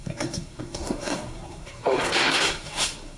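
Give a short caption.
Light metallic clicks and clinks of small parts and tools being handled on a workbench.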